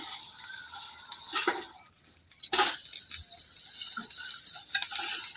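Dry leaves and twigs rustling and crunching as a pile of plant debris is scooped up by hand and with a shovel, with two sharper crunches about two and three seconds in.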